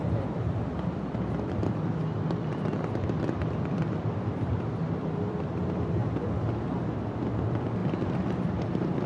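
Distant fireworks crackling faintly over a steady outdoor hum of traffic and crowd.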